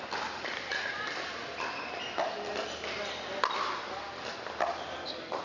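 Pickleball paddles hitting a plastic ball: several sharp pops at uneven intervals, the loudest just past halfway, over a background of voices in a large indoor hall.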